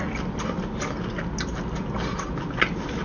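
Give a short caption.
Close-miked chewing of a mouthful of chive bibimbap and soybean-paste stew: a steady run of small wet mouth clicks.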